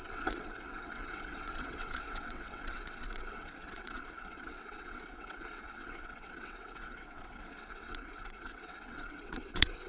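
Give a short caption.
Mountain bike riding over a rooty forest dirt trail.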